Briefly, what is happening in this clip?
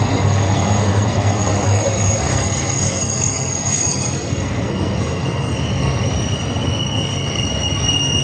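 Intermodal freight train of trailers and double-stack containers rolling past: a steady rumble and clatter of wheels on rail.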